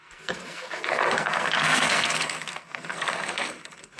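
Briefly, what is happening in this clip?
1000 cardboard jigsaw puzzle pieces poured out of their cardboard box onto a board.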